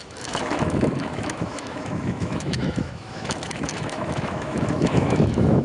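Mountain bike rolling fast down a dirt jump trail: a constant rumble of tyre and wind noise with frequent sharp rattles and clicks from the bike.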